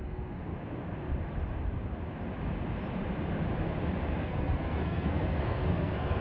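Jet engines of an Airbus A350-900, its Rolls-Royce Trent XWB turbofans, running as the airliner rolls along the runway. A steady low rumble that grows slightly louder toward the end.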